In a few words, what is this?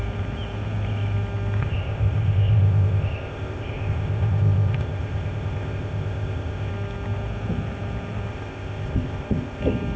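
hum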